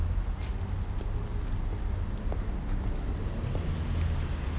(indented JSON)
{
  "title": "stuttgart, dorotheenstraße",
  "description": "kopfsteinpflaster, nasse strasse, wenig verkehr, parkende fahrzeuge, türenschlagen, mittags\nsoundmap d: social ambiences/ listen to the people - in & outdoor nearfield recordings",
  "latitude": "48.78",
  "longitude": "9.18",
  "altitude": "252",
  "timezone": "GMT+1"
}